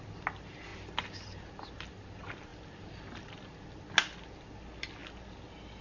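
A plastic spoon stirring cooked elbow macaroni and butter in a disposable aluminium foil pan: soft squishing with scattered light clicks and taps against the foil, one sharper tap about three and a half seconds in and two quick ones near the end, over a faint low hum.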